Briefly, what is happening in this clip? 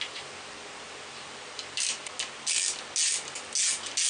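Hand socket ratchet wrench worked back and forth, its pawl clicking in short bursts.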